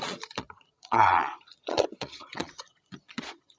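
Two people eating rice and vegetable curry with their hands: wet chewing and lip smacks in short, irregular clicks, with one louder mouth sound about a second in.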